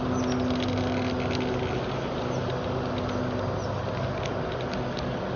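G-scale double-stack well cars rolling past on garden-railway track, their wheels giving irregular clicks and clatter over the rails above a steady low hum.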